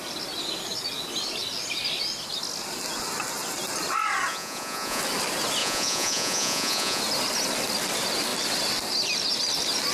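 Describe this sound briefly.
Outdoor morning bird chorus: many small birds chirping and twittering continuously.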